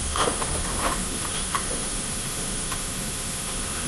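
A few faint, irregular clicks, the loudest about half a second and a second in, over a steady low hum.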